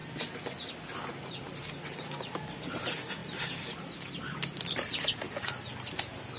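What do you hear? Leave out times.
Oyster shells clicking and tapping as the meat is picked out of them by hand, with faint eating sounds; scattered short clicks over a low steady background hum.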